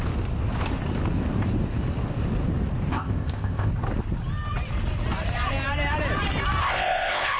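Wind rushing over a chest-mounted camera's microphone and mountain-bike tyres rattling over rocky dirt on a fast descent, with a couple of sharp knocks in the middle. From about four and a half seconds in, trackside spectators shout and cheer, several voices at once.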